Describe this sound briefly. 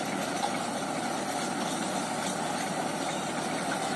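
Deutz-Fahr Agrolux 75 tractor engine running steadily under load while driving a rotavator that churns through the soil.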